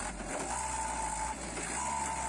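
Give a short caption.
Truck engine sound running steadily.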